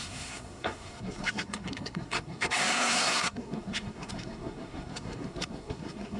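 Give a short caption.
Hand work with tools and wooden parts on a bike frame: handling noise with scattered knocks and clicks.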